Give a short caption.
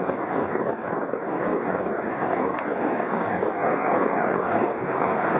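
Motorised sampan running steadily under way: a constant engine drone mixed with wind buffeting the microphone and water washing past the hull.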